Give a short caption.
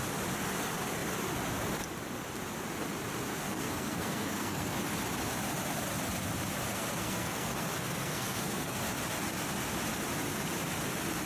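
Shallow river water pouring over small stepped concrete weirs: a steady rushing.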